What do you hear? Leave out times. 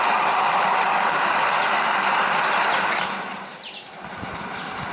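Garden-railway model train running along its track, heard from a camera riding on the train: a steady running noise of motor and wheels on rail.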